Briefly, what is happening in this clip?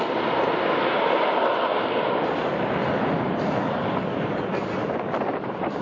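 Twin-engine delta-canard fighter jet climbing steeply on afterburner: a loud, steady, rough jet noise with crackling through it.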